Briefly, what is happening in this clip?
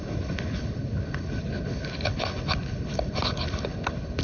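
A knife cutting through fried eggs and a ham steak on a wooden plate.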